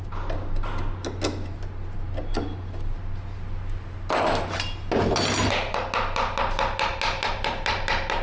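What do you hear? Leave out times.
Hand work on the cord wrapping of a sword handle: the cord rubbing and being pulled tight, with scattered small clicks.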